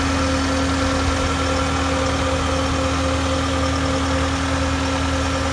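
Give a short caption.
Caterpillar 239D compact track loader's four-cylinder diesel engine idling steadily, a constant low drone with a steady hum.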